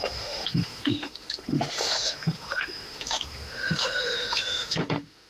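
Close-up eating sounds from people eating chicken curry and rice by hand: wet chewing, lip smacks and the squelch of fingers working curry into rice, as a string of short sharp smacks and clicks with a louder one near the end.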